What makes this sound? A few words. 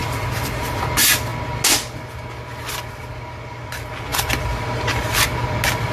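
sandpaper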